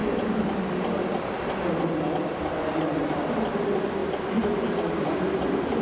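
Radio-controlled scale model construction machines running, led by a 1/14-scale Liebherr 956 hydraulic excavator digging: a steady mechanical running noise with a wavering motor and pump whine.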